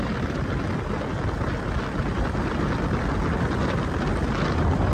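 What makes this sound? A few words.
car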